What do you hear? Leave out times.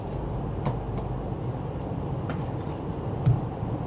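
A handful of sharp knocks and clicks, about six, spread across a steady low hum: card boxes and packs being handled on a tabletop.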